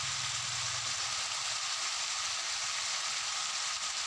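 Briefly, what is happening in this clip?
Cubed potatoes, carrots and bell peppers sizzling steadily in hot oil in a wok, frying until they brown.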